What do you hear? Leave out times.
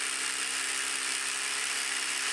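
Cordless DeWalt DCH263B electro-pneumatic SDS-Plus rotary hammer drilling steadily into concrete with a 3/4-inch bit, the hammering and motor whine continuing without a pause.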